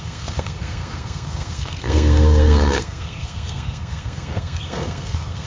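A cow mooing once: a single level call of about a second, starting about two seconds in.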